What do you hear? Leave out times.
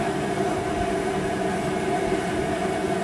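A steady, unchanging mechanical drone with several held tones in it, from a machine running in the background.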